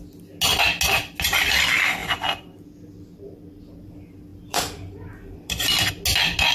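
A metal spoon scrapes and clicks against a stone mortar as crushed garlic and black pepper paste is scooped out. There is a flurry of scraping about half a second in, a single click around the middle, and a quicker run of scrapes and clinks near the end.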